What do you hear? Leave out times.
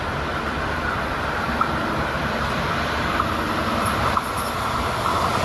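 ICE high-speed train approaching and passing close by at speed.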